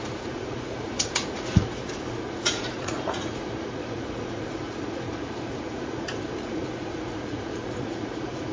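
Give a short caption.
Light clicks and clacks of hands handling a Sony CV2000 reel-to-reel video recorder's tape path and controls, in several short clusters over a steady low hum.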